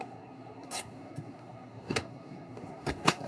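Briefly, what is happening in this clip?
Chef's knife knocking on a plastic cutting board as vegetables are cleared and a green bell pepper is cut.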